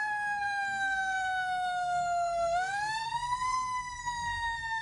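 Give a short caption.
Siren of a Sutphen Monarch fire engine approaching.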